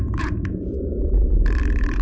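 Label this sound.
sound loop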